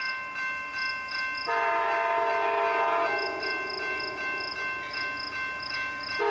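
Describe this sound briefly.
Amtrak passenger train's horn sounding two long blasts, a short one and a final long one: the grade-crossing signal.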